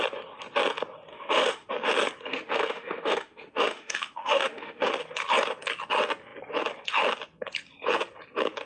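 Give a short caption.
Ice coated in matcha green tea powder being bitten and chewed.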